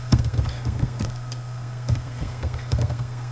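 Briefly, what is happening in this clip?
Typing on a computer keyboard: irregular short runs of key clicks with brief pauses, over a steady low hum.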